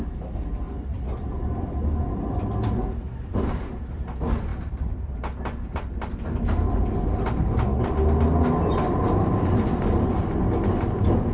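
Hankai Tramway Mo 161 tram under way, its nose-suspended traction motors and gears giving a steady low rumble with a held whine, getting louder about halfway through, while the wheels click sharply over rail joints and crossings.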